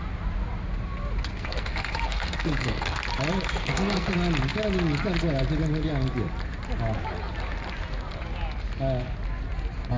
中正區 (Zhongzheng)Taipei City, Taiwan - Sounds of 'No Nuke'
中正區 (Zhongzheng), 台北市 (Taipei City), 中華民國, 15 March 2013